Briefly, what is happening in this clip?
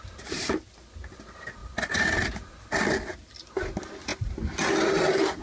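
Knife blade slitting the packing tape on a corrugated cardboard shipping box, with the box being handled and turned over: a series of short, irregular scraping and rustling bursts of tape and cardboard.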